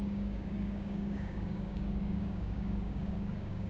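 A steady low hum under an even faint hiss, with no distinct event: background noise in the room.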